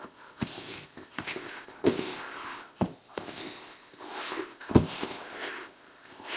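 Wooden spoon stirring stiff bread dough in a large flexible plastic bowl: irregular soft thumps and knocks about once or twice a second, with scraping swishes between them as the last flour on the bottom and sides is worked into the dough.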